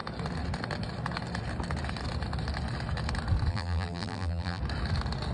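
Long white cane tip sweeping and tapping over brick paving, a run of small irregular clicks and scrapes over a low rumble.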